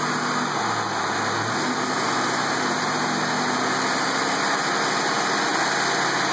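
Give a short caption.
Ford 6.4 L Power Stroke twin-turbo V8 diesel running steadily at low speed, its low engine note shifting only slightly, over a constant rushing noise.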